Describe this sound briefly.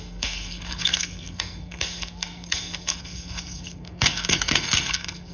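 Kinder Joy eggs handled by hand: plastic egg shells clicking and tapping together and the egg's plastic wrapper crinkling and being peeled open, in irregular bursts of crackling and sharp clicks. A steady low hum runs underneath.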